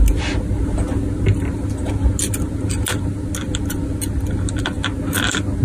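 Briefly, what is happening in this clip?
Scattered clicks, taps and light clatter of small plastic and metal parts from a Makita DDF486 drill's planetary gearbox being handled and prodded with tweezers during disassembly.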